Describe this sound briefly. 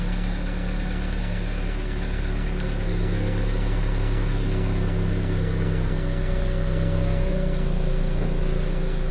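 Vauxhall Corsa SRi's petrol engine running at low revs as the car reverses slowly into a garage, its note shifting slightly up and down.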